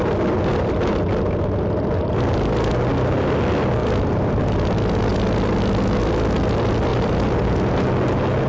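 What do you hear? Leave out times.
A motorcycle engine runs steadily at road speed, with wind rushing over the microphone.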